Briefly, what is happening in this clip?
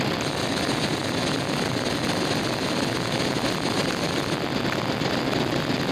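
Steady cabin noise of a jet airliner in flight shortly after take-off.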